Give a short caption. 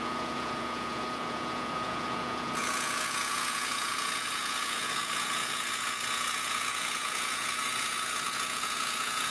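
Milling machine spindle running with a steady whine.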